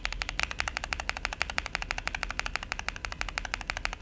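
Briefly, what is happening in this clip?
Fast, continuous typing on a Tester68 mechanical keyboard fitted with lubed linear switches: a dense stream of keystroke clacks.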